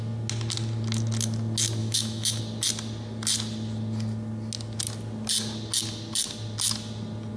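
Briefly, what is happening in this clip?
Small metal screws and a hex key clicking and clinking against an aluminum workpiece in a vise as screws are put back in: a run of sharp, irregular clicks. A steady low hum runs underneath.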